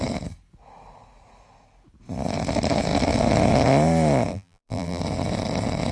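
Chow chow puppy snoring as it dozes sitting up: loud rasping snores, three in a row, with a quieter breath between the first two. The middle snore has a short whistle-like tone that rises and falls.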